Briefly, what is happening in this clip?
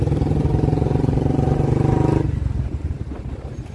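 Motorcycle engine running steadily under way.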